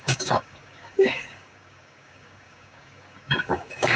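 Wooden drop spindles knocking together as they are handled in a basket: a couple of sharp clicks early, then a few more near the end, with a short vocal sound about a second in.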